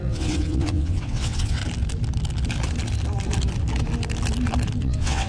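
Clear plastic packaging crinkling and rustling as hanging packets of fabric drawstring bags are flipped through by hand, over a low steady hum.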